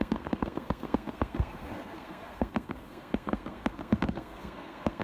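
Fireworks display going off: a rapid, irregular string of sharp bangs and cracks, several a second, thinning out briefly about two seconds in before picking up again.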